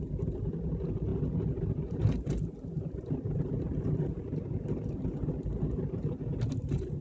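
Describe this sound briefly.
Steady low road and engine rumble of a car being driven, heard from inside the car.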